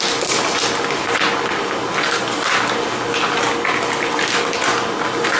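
Filled Ziploc freezer bags crinkling and rustling as hands press the zipper shut and lay the bags on a wooden cutting board: a run of quick, soft plastic crackles and light taps. A faint steady hum runs underneath.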